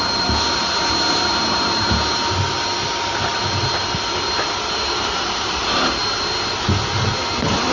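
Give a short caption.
Honeybee swarm buzzing as a bee vacuum's hose sucks the bees off the wall, over the steady hiss and faint whine of the vacuum.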